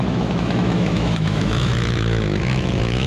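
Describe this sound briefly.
Racing quad bikes' engines buzzing as they ride past.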